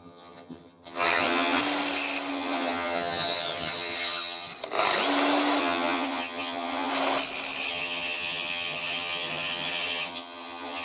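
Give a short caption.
Angle grinder grinding a steel bolt clamped in a bench vise, switched on and run in several bursts, its motor tone falling away as it winds down after each one. A single sharp knock comes in one of the gaps.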